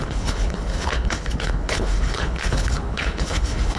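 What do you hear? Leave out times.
A tarot deck being shuffled by hand.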